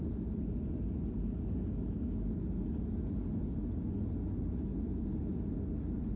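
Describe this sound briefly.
Cabin noise of a Boeing 737 slowing on the runway after touchdown, with its spoilers raised: a loud, steady rumble of engines and wheels on the runway.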